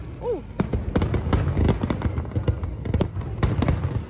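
Aerial fireworks display: shells bursting in rapid, irregular bangs and crackles, several a second, over a continuous low rumble of booms.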